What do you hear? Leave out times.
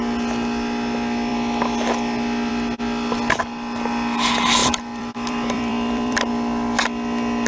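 2004 Comfort Range two-ton heat pump outdoor unit humming steadily in its defrost cycle, the compressor running while the unit steams off its ice.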